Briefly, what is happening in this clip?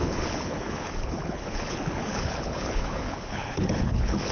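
Small surf washing and breaking around a kayak going out through the shore break, with wind on the microphone.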